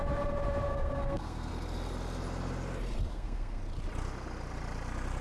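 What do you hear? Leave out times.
Riding an electric bike: wind buffeting the microphone over a steady whine from the 750-watt hub motor.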